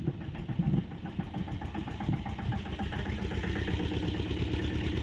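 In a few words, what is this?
tractor engine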